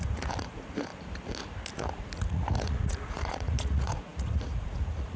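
Slate pencils being crunched and chewed right at a microphone held to the mouth: a string of sharp, irregular cracks and crunches over a low rumble.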